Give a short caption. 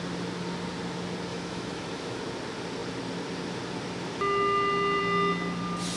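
São Paulo Metro Frota I train standing at the platform with its onboard equipment humming steadily.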